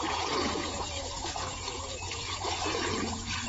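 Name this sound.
water splashing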